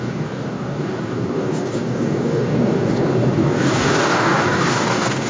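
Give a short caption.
Automatic car-wash air-dryer blowers running, heard from inside the car: a steady low rush.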